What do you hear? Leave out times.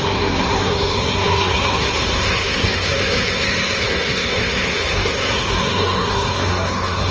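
Small four-stroke engine of a power sprayer running steadily under raised throttle.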